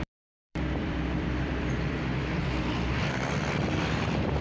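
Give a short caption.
Steady rumble of a moving vehicle with wind and road noise.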